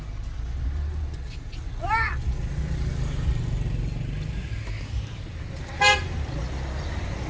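Low, steady car engine and road rumble heard from inside the cabin, with one short, loud vehicle horn toot about six seconds in. A brief rising call comes about two seconds in.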